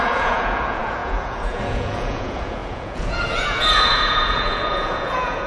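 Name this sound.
children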